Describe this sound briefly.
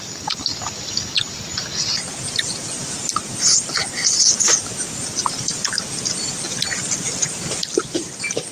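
A person chewing and smacking his lips while eating rice by hand, close to the microphone: irregular short, sharp mouth clicks with no steady rhythm.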